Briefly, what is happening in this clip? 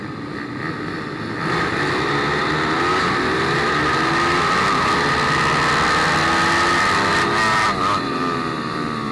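Onboard sound of a 160cc single-cylinder four-stroke pit bike engine among other pit bikes.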